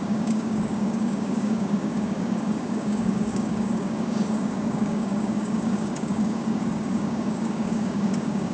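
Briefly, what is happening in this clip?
Steady low cabin hum inside a Boeing 757-200 airliner taxiing at low engine power.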